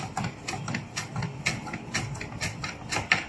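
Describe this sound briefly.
Tupperware Mandochef plastic mandoline slicer.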